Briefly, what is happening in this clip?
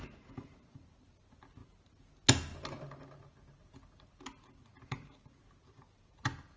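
Sharp clicks and knocks of steel lens-spanner tips against a Contaflex IV shutter ring, as the spanners are set and forced against a stuck ring that will not unscrew.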